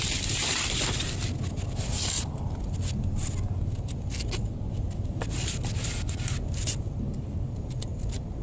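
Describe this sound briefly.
Hands scraping and rummaging through loose, freshly dug soil and pulling arrowroot tubers and roots free.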